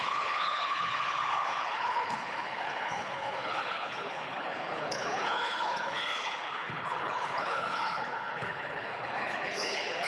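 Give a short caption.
Echoing volleyball gym: players' voices calling and shouting over spectator chatter, with the sharp smack of the ball being hit several times during a rally.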